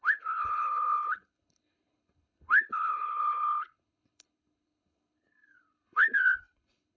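A person whistling three times. The first two are long notes, each sliding up quickly and then held steady for about a second; the third, near the end, is a short note that rises and falls.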